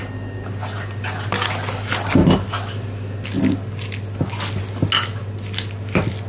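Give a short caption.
Handling sounds of a dog's dinner being made up in a ceramic bowl: a paper bag rustling as powder is poured, and a spoon knocking and scraping against the bowl.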